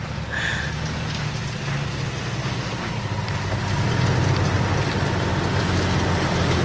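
Toyota Tacoma 4x4 pickup's engine running as it drives over sand, with a steady low hum and tyre and wind noise; it grows louder from about three seconds in as the truck picks up speed.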